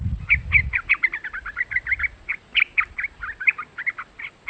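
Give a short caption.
Young yellow-vented bulbul singing.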